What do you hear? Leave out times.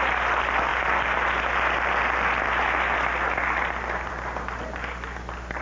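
Studio audience applauding.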